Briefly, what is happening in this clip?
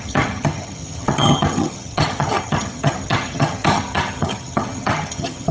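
Wooden spoon knocking and scraping against a nonstick frying pan while chopped garlic is stirred in oil.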